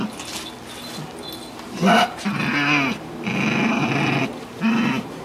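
A bull terrier growling in a string of short, rising-and-falling grumbles as a towel is rubbed over its head, with one sharper, louder burst about two seconds in. The growls are its protest at being towel dried.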